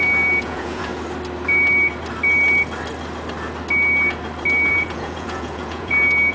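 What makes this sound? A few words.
reversing alarm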